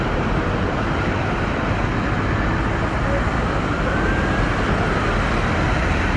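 Steady din of an emergency scene at night, with a distant siren faintly wailing up and down over a murmur of voices.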